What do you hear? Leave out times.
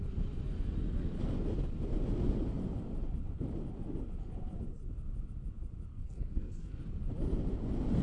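Wind rushing over the camera microphone on a tandem paraglider in flight just after launch.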